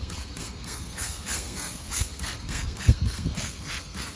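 Hand trigger spray bottle of apple cider vinegar and water squirting over the pork butts in quick repeated pumps, about four hissing squirts a second, with a low thump about three seconds in.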